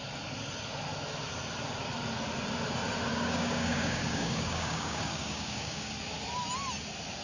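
Steady distant engine drone that swells to its loudest about three and a half seconds in. A short rising-and-falling squeak comes about six and a half seconds in.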